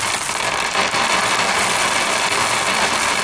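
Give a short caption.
Many plastic ball-pit balls pouring and tumbling together in a continuous clattering rattle.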